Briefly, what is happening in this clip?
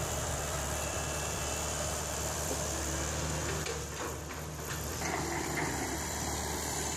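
Heavy diesel engines running steadily.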